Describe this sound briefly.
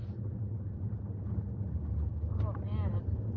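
A car's engine and tyres running steadily on the move, heard inside the cabin as a low rumble.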